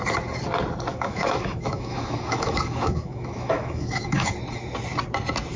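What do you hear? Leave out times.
Plastic bird-feeder mount being screwed by hand onto its base plate: faint, scattered clicks, rubs and scrapes of plastic parts and threads.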